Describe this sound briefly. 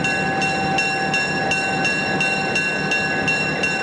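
EMD diesel locomotive under way, heard from its cab: engine and wheels on the rails run throughout.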